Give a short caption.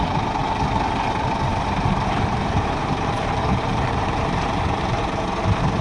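Scania R 450 tractor unit's diesel engine idling steadily.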